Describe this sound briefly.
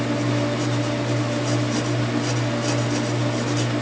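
Mechanical pencil scratching on paper in short strokes, sketching hair strands, over a steady low electrical hum.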